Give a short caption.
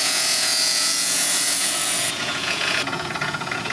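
Abrasive cut-off saw (chop saw) cutting through a flat steel bar.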